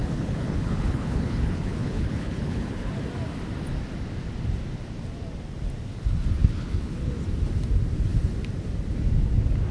Itacoataira, RJ. - Domingo de praia